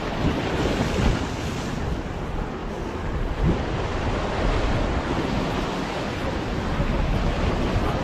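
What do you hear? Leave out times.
Ocean surf breaking and washing over a rock ledge, swelling several times, with wind rumbling on the microphone.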